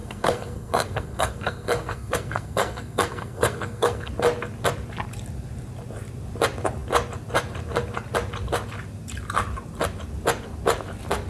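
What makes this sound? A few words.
chewing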